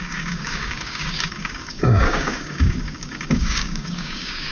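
Portable gas camping stove burning with a steady hiss under a pan of pancakes being heated, with faint sizzling. A few light knocks and rustles come from handling the pan and food.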